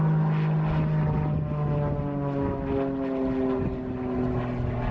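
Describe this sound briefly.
Single-engine propeller aerobatic plane flying manoeuvres overhead. Its engine and propeller drone rises and falls in pitch several times.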